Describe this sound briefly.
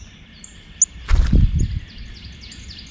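Wild songbirds chirping and calling.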